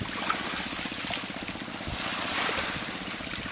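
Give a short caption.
River water lapping and splashing against a mud-and-grass bank, with a steady low drone running underneath.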